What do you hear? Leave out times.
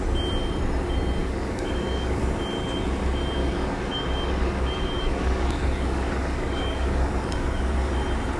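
Concrete mixer truck's diesel engine running steadily while its drum discharges concrete down the chute into a crane bucket.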